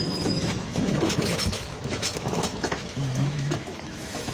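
Train standing at a station platform just after halting: a low rumble with scattered clanks and knocks, the sharpest about a second in and again near the end, and a brief low hum about three seconds in.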